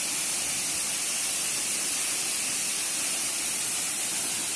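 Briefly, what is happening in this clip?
Small waterfall pouring onto rocks.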